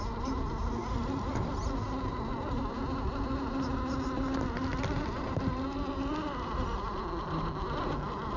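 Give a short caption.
Electric drivetrain of an Axial SCX10 III Jeep JLU RC crawler (Holmes Hobbies Crawlmaster Sport 540 brushed motor driving through steel pinion gears) whining as it crawls up a rock ledge. The whine rises and falls in pitch with the throttle, and a few sharp knocks come from the tyres and chassis on the rock.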